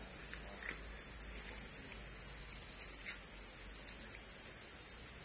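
Steady high-pitched insect chorus of cicadas or crickets, one unbroken drone.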